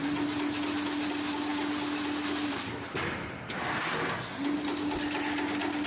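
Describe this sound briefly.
Chain link fence weaving machine running through its cycle.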